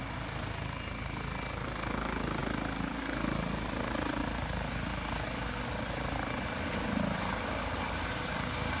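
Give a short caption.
Eurocopter EC135 helicopter's twin turboshaft engines and main rotor running, with a steady high turbine whine over the rotor noise.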